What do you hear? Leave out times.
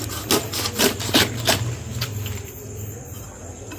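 A blade chopping and scraping through large rohu carp on a tarp, cutting them into steaks.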